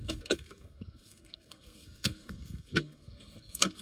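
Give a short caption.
Hoof knife paring the sole and frog of a horse's hoof: short crisp scrapes and clicks as slivers of horn are cut away.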